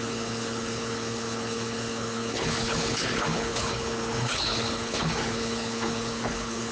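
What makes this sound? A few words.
machining center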